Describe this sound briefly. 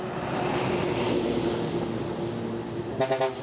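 Diesel trucks and a bus driving past one after another, their engines rising and falling as each goes by. Vehicle horns sound several times.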